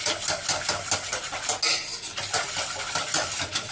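Wire whisk beating a milk and cocoa mixture in a stainless-steel saucepan, its wires scraping and clinking against the metal in quick, even strokes of about four or five a second. There is one louder clink about one and a half seconds in.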